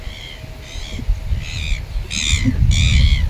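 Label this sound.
bird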